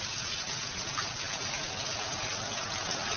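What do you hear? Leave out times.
Small backyard fish-pond waterfall.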